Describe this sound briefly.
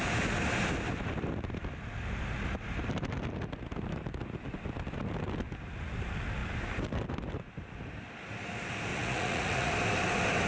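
Touchless car wash blasting the truck's roof with air and water, a loud steady rush with wind buffeting on the windshield-mounted camera's microphone.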